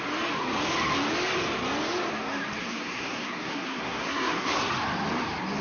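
BMW E36 drift car doing donuts: tyres screeching steadily while the engine revs rise and fall.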